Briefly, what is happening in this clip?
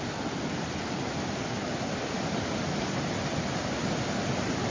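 Waterfall pouring a heavy flow of water into a pool, heard close up: a loud, steady rush of churning white water.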